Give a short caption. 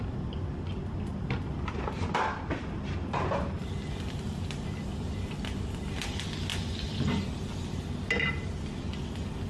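A metal fork clinking and scraping against a nonstick frying pan several times as rosemary sprigs are pushed around in hot oil, over a soft sizzle.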